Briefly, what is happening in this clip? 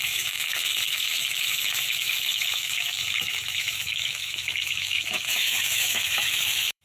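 Chopped onions and garlic sizzling in hot oil in a wok, with crackling.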